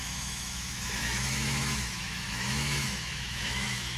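Lawn mower engine running steadily while cutting grass.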